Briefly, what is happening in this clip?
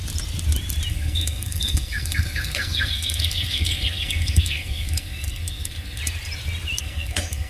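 Wood campfire crackling with scattered sharp pops.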